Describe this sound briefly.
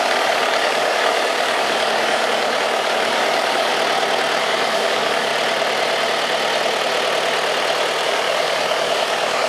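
Motor-vehicle engine idling steadily.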